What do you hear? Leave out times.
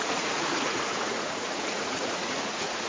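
Shallow rocky forest stream running over stones.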